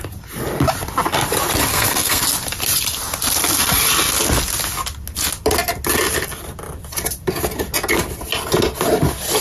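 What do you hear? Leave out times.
Handling of a diamond-painting kit's cardboard box and plastic packaging: plastic crinkling and tearing, cardboard sliding and scraping on a table, in irregular short bursts with a few sharp knocks.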